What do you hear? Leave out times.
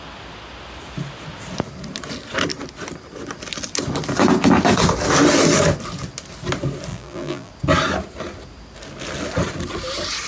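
Cardboard box flaps being opened and clothes in clear plastic bags pulled out and handled, the plastic crinkling in irregular rustles.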